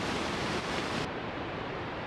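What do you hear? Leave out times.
Iguazu Falls' white water rushing in a loud, steady, even noise.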